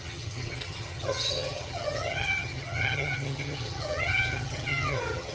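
Cat yowling during mating while in heat: about five drawn-out calls in a row, wavering up and down in pitch, starting about a second in.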